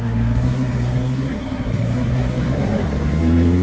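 Nissan GT-R's twin-turbo V6 pulling away at low revs, its exhaust note climbing gently in pitch about three seconds in as the car picks up speed.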